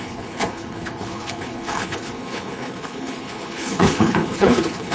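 Camera handling noise: quiet rustling of fabric with a few faint clicks, then a cluster of soft knocks and bumps about four seconds in as the camera is pressed against clothing.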